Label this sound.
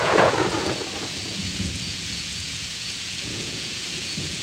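thunderstorm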